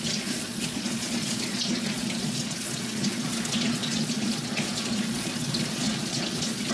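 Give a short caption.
Kitchen tap running steadily into a stainless steel sink, the stream splashing over a charred red bell pepper as it is rinsed and turned by hand.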